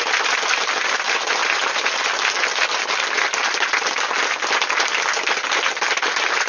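Many people applauding, a dense, steady clapping that holds at an even level throughout.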